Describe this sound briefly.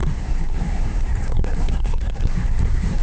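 Steady, loud low rumble of road and engine noise heard from inside a car cruising at highway speed.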